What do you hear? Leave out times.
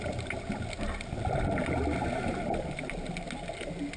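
Muffled underwater sound picked up by a GoPro inside its waterproof housing: a steady low rush and slosh of water.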